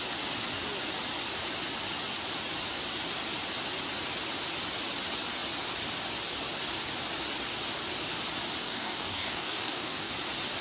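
Small waterfall, water pouring over a low concrete weir onto rocks below, making a steady, unbroken rushing.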